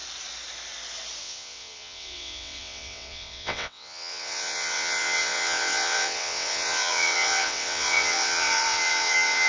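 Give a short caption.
Metal clicking and a loud rattle from work on rusted bolts.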